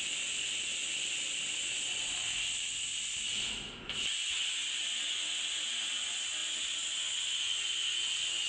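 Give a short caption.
Robotic plasma torch cutting a steel pipe: a loud, steady, high-pitched hiss.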